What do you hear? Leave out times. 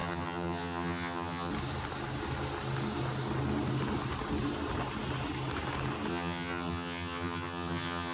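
The engines of a 1,000 hp 35-foot Fountain powerboat running hard at speed: a steady low drone, with wind and water rushing past.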